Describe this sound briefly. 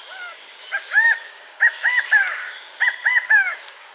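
Newly hatched quail chicks peeping.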